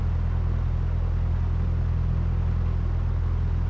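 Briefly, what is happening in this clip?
Steady drone of a single-engine light aircraft's piston engine and propeller, heard inside the cabin. It holds an even pitch and level throughout.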